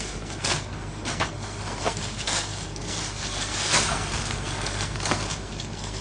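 Fabric rustling with small clicks and taps of handling as a folded suit is taken off a tabletop and the next one is brought in, with a louder swish about three and a half seconds in.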